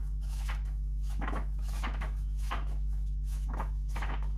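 Pages of a hardcover book being flipped through: a run of quick, irregular paper rustles, a few each second, over a steady low hum.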